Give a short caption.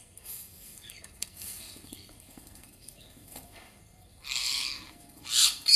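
Parakeets' wings flapping in short flurries as birds land on and leave a feeder.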